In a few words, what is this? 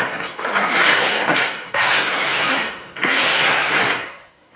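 stones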